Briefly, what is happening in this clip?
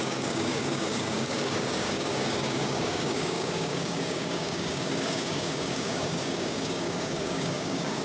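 Diced carrots, celery and parsley root sizzling steadily in fat in a stainless-steel pot, stirred now and then with a wooden spoon: the vegetable base being sautéed over the heat.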